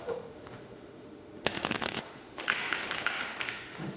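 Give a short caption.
A deck of game cards being shuffled by hand and riffled on a wooden table: a few flicks.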